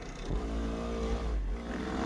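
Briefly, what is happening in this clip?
Yamaha YZ250 two-stroke single-cylinder dirt bike engine running under load on a trail.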